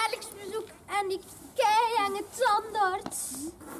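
High children's voices speaking in short, expressive phrases with wide swings of pitch, part of a spoken poem recitation in Dutch, with a short hiss late on.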